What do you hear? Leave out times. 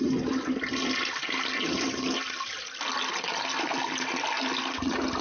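Toilet flushing.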